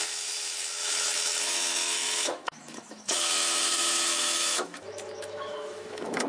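Compact cordless impact wrench on a long socket extension, run in three bursts with short clatters between, loosening the mounting nuts of a rusted brake master cylinder.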